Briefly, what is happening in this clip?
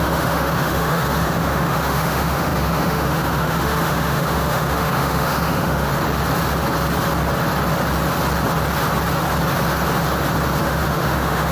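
Chao Phraya Express Boat's diesel engine running loud and steady with a fast, even low throb, over a rushing hiss of water and wind.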